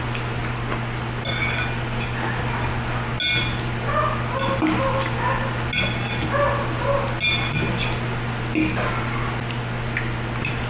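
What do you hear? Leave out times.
Metal fork clinking and scraping against a glass bowl while forking up vegetable salad: about eight sharp clinks with a brief glassy ring.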